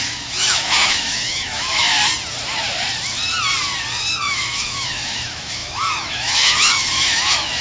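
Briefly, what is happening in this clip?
Several FPV racing quadcopters flying a race, their propellers and brushless motors whining and swooping up and down in pitch as the pilots change throttle, with the whines overlapping throughout.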